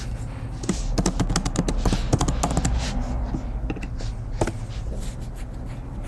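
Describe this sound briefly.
Typing on a computer keyboard: several bursts of rapid keystrokes, with single clicks in between.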